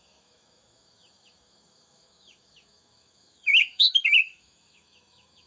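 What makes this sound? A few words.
bulbul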